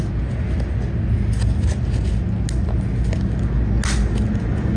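Small packaging being handled: scattered faint clicks and taps, with one sharp click about four seconds in, over a low steady hum.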